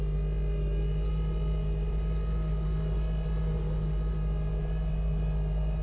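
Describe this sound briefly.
JCB 403 Plus compact loader's diesel engine running steadily, heard from inside its cab as it drives with a round bale on the loader.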